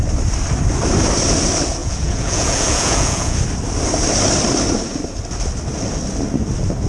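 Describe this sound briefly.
Wind buffeting a helmet-mounted microphone as a snowboard slides down a groomed piste.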